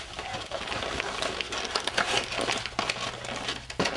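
Rustling, tapping and light clatter of takeout food containers being closed and gathered up off a table, with a sharper knock near the end, over a steady low hum.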